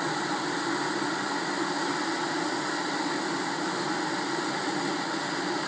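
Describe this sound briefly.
A machine running with a steady, unbroken drone that holds an even level throughout.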